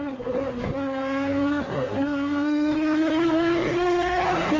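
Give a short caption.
Toyota 4A-GE four-cylinder race engine in a Starlet, screaming at very high revs near 11,000 rpm. The pitch holds high, drops briefly and climbs again several times as it shifts through the gears.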